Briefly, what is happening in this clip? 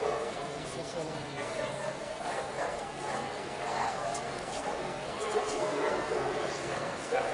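Dogs barking and yipping amid indistinct crowd chatter in a large hall, over a steady low hum.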